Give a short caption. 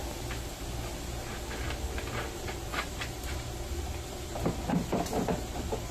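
Pork with garlic and onion sautéing in a pan with soy sauce, hissing steadily.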